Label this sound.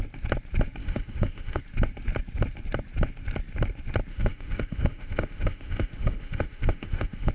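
footsteps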